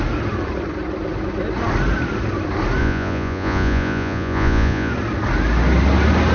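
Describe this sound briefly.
Scania truck's diesel engine being free-revved: a few short blips of throttle.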